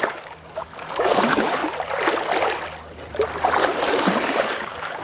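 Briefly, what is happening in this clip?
Water rushing and splashing along a sailing sloop's hull as it moves under sail, mixed with wind noise.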